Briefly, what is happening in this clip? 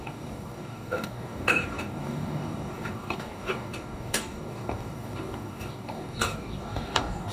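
Metal clinking and tapping as a 2005 Chevy Silverado drive shaft's U-joint is worked by hand at the rear differential yoke: scattered small knocks.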